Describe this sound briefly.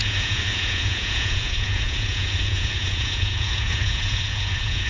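A motorcycle being ridden: engine noise and wind buffeting on the microphone, steady throughout.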